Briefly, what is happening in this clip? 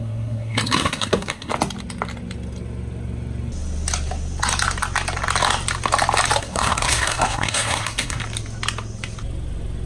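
Car tyre rolling over and crushing brittle objects: bursts of crunching and crackling, several times, over a steady low engine hum that shifts abruptly in level a few times.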